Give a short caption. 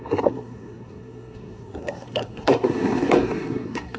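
Small plastic clicks and knocks as the coffee maker's brew basket and hinged lid are handled.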